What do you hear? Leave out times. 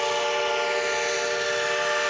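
Steam whistle of Shay #6, a three-truck geared steam locomotive, blown as a station approach signal.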